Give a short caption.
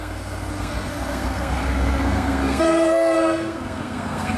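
An approaching NJ Transit diesel locomotive sounds its horn in three separate blasts, the first short and the later two longer. The train's low rumble builds as it nears.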